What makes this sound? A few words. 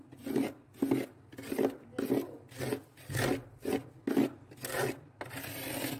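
frost scraping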